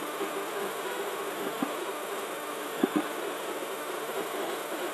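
Steady background hiss with a faint hum, the noise floor of a voiceover microphone. Two faint computer-mouse clicks come about three seconds in.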